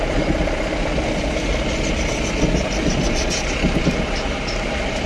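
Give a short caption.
Vehicle engine running steadily at low speed, with a low rumble, as it drives along a dirt forest track.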